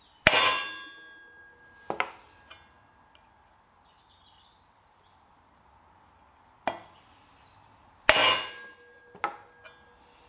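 Mallet blows on a block of wood driving the pivot pin bush into a Ferguson TED20's front axle beam. There are two heavy clanging blows about eight seconds apart, each ringing on for about a second, with lighter knocks in between.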